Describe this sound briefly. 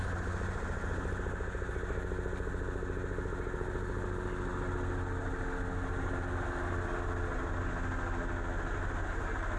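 A vehicle engine idling steadily, a loud, even low drone.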